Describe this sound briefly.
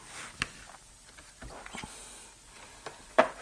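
Light plastic clicks and knocks from the Cadillac STS gear-shifter assembly being handled.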